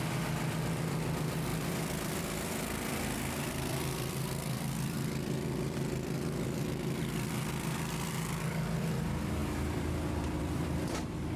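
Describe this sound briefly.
Engine running steadily.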